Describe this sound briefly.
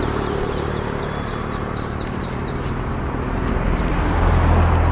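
Street traffic: vehicles passing one after another, each swelling and fading, over a steady low engine rumble, with birds chirping now and then.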